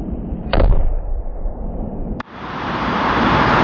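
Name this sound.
mallet on windscreen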